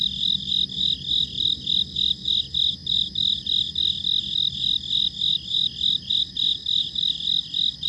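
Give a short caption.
Crickets chirping.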